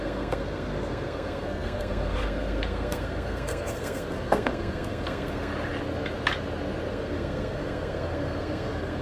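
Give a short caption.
Hand soldering on a circuit board: a steady hum in the background, with scattered light clicks and taps from the iron and board handling.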